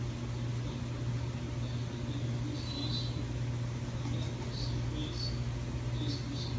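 A steady low hum, with faint, short high-pitched chirps scattered through it.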